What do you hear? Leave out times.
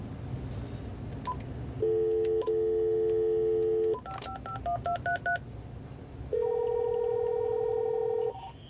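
Cordless phone base on speakerphone dialing out.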